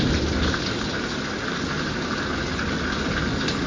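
Rolling thunder: a deep rumble comes in about a quarter second in and slowly fades, over the steady hiss of rain.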